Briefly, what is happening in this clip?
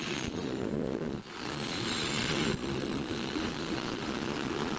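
Handmade turbojet engine running with a steady loud roar and a high turbine whine that glides up and down.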